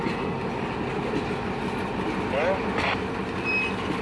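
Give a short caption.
EMD GP38-2 diesel locomotive, with its 16-cylinder two-stroke engine, running steadily as it rolls by with a string of tank cars.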